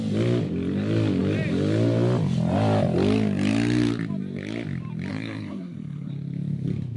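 Motorcycle engines being revved over and over, the pitch rising and falling about once a second above a steady idle, easing off about halfway through.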